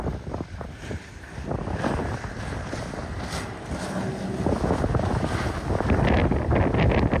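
Wind buffeting the microphone over the engine and wake of a motorboat passing close at speed. The noise grows louder and rougher in the second half.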